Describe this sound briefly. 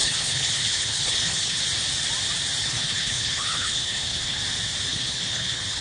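Steady, unbroken high-pitched drone of insects.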